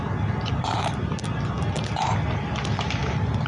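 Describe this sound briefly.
A cat nuzzling and sniffing right against the phone's microphone: short breathy, rustling bursts and small clicks.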